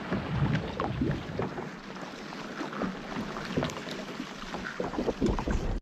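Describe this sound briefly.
Water lapping and trickling along a canoe hull as it glides through lily pads, with many small splashes and ticks.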